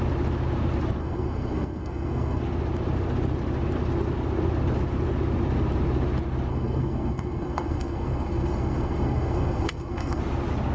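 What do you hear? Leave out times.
Small fishing boat's engine running steadily underway.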